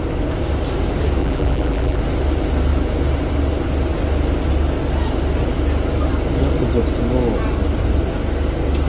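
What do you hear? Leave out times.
Double-decker bus in motion heard from the upper deck.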